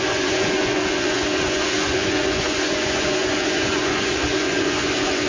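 Motorboat engine running steadily at speed, a constant droning tone over the noise of wind and water rushing past the hull.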